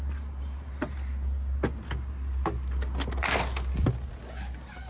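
Footsteps knocking on a wooden porch about once a second, then the front door's latch clicking and the door being pushed open with a brief scrape, over a steady low rumble.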